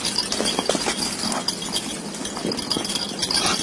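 Punganur dwarf cattle moving about close by: scattered short clicks and rattles over a steady hiss.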